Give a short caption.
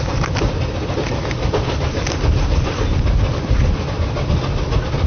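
Two China Railways QJ 2-10-2 steam locomotives working hard in double-heading up a steep grade.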